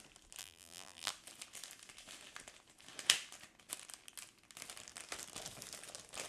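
Comic book mailer packaging crinkling and rustling as it is unwrapped by hand, with a few sharper crackles, the loudest about three seconds in.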